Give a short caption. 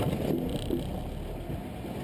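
Muscel M461 4x4's engine pulling hard up a steep dirt hill.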